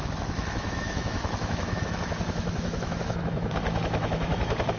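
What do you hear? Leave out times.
Helicopter flying overhead, its rotor beating fast and steady over the engine noise.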